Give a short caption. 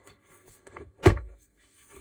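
Hard plastic vacuum cleaner housing parts (Makita VC2512L) being handled and fitted together.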